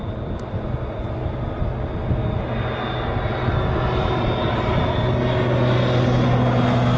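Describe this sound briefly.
Air Tractor AT-502's PT6A turboprop at climb power, passing low overhead.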